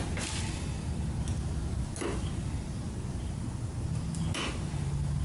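Bonsai knob cutter biting into the wood of an American hornbeam's sawn-off branch stub: three sharp snaps about two seconds apart, the first followed by a fainter one, as the stub is nibbled down bite by bite.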